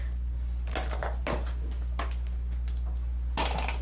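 A few light clicks and taps from makeup products being handled, such as a compact being picked up and opened, over a steady low hum.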